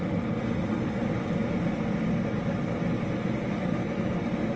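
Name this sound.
butane torch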